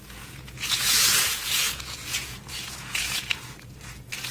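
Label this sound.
crumbling cement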